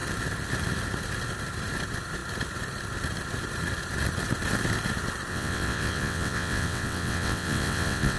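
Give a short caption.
Suzuki motorcycle cruising at a steady highway speed, its engine drone mixed with heavy wind buffeting on the microphone from a strong crosswind.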